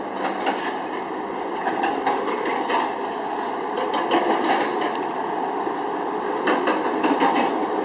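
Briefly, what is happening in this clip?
Heavy quarry machinery running steadily.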